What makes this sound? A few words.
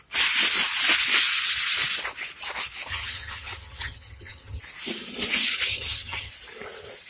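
wipe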